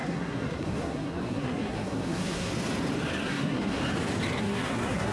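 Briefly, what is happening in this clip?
Double-stack intermodal well cars of a freight train rolling past, a steady rumble of steel wheels on rail.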